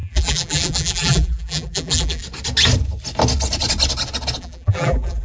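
Hand scraper blade scraping spray-foam insulation and sound-deadening mat off a van's inner wall panel, in quick repeated rasping strokes with short pauses.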